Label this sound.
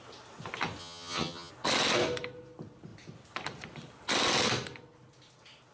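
impact wrench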